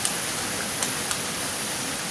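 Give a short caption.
Steady, even outdoor rush by the river.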